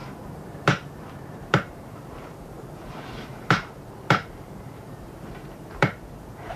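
Butcher's cleaver chopping a pork loin into chops through the rib bones, five sharp strikes onto a wooden chopping board at uneven intervals, with a few lighter knocks between.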